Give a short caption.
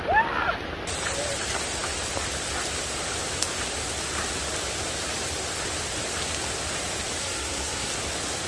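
Heavy rain pouring steadily.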